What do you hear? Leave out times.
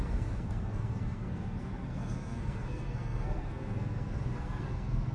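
Street ambience of motor traffic running close by, with indistinct voices.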